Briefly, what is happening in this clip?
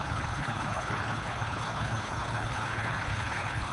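Steady low hum of an idling engine under a constant wash of noise.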